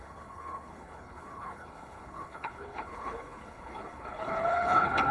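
Electric mobility scooter driving over a rough gravel lot: a steady rumble of tyres and wind with a faint motor whine and a few clicks. In the last second or so the whine gets louder and climbs steadily in pitch as the scooter speeds up.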